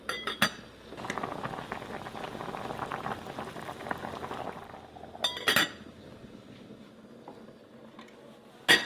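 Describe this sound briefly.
Liquid being poured into a vessel in a kitchen, in three spells, with a few sharp clinks of cookware in between.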